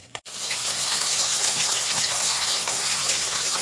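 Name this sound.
stream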